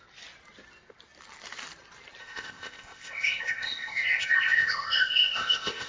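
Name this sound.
dog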